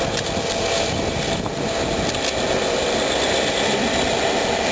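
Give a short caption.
Wadloper diesel railcars running in the yard during shunting, a steady diesel engine drone.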